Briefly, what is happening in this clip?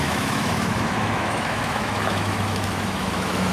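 Ferrari 458 Spider's 4.5-litre V8 running at low, steady revs as the car cruises slowly past in city traffic, a constant low drone with no revving.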